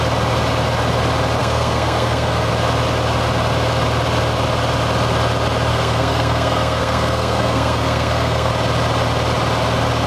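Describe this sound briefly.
Single-engine light aircraft's engine and propeller in flight, heard from inside the cabin: a loud, steady drone that does not change.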